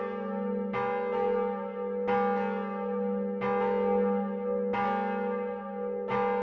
Mont-Saint-Guibert, Belgique - The bells
The two bells of the church, recorded inside the tower. These two bells are mediocre, the bellfounder made only these two ones.